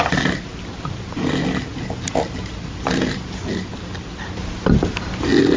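A cat batting a switched-off plastic toy mouse around on a wooden floor: scattered soft scuffs and taps, a sharp knock about four and a half seconds in, then a louder, lower sound near the end as the cat rolls over with the toy.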